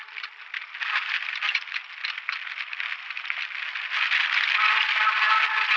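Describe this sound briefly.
Downhill mountain bike rolling fast over a rocky dirt trail: the bike rattles and its knobby tyres scrape and crackle over gravel and ruts.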